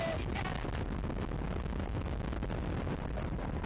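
Rocky Mountain Construction wooden roller coaster train running at speed down a drop, a loud steady rush of wind buffeting the microphone over the rumble and clatter of the wheels on the track.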